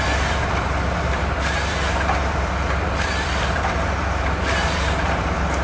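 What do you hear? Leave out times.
SANY forestry excavator with a harvesting head.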